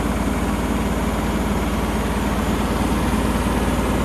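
Magic Chef MCSCWD20B3 ventless combo washer-dryer spinning a load of wet towels, giving a steady low hum from the drum and motor.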